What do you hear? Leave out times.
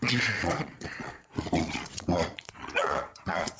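A puppy barking at a Sphero BB-8 toy on its charging base.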